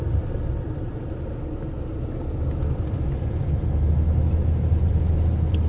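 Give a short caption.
Car cabin drive noise.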